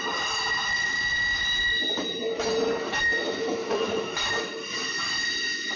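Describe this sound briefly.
Steel wheels of Amtrak Superliner passenger cars squealing as the train rolls out along curved track.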